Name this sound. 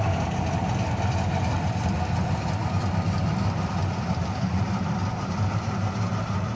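steam locomotive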